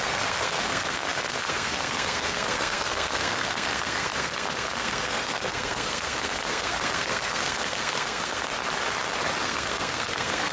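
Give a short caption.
Steady rain falling on a surface: an even hiss of rainfall with many small, separate drop impacts.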